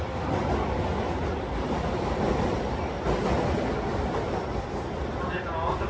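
Osaka Metro Sakaisuji Line subway train running, heard from inside the passenger car: a steady loud rumble of wheels on rail and running gear.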